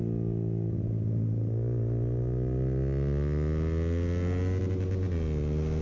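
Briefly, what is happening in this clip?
Yamaha motorcycle engine running under way. Its revs climb and drop repeatedly, with sudden jumps in pitch at the gear changes.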